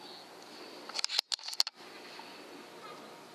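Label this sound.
air rifle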